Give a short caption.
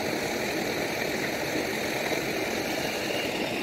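Passenger train coaches rolling past on the track, a steady even noise with no distinct wheel clicks.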